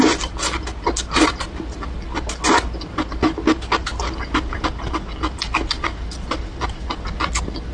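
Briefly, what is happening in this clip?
A person eating and chewing food, with many short, irregular clicks and crunches.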